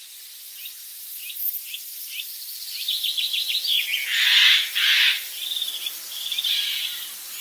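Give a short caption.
Small birds singing and calling in open countryside.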